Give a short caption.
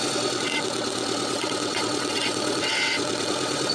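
Suzuki Samurai off-road vehicle's engine running steadily at low revs, with a few short sharp sounds over it.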